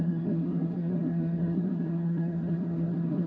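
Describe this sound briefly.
A steady low hum with a few fainter high tones, unchanging, with no scrape or impact heard.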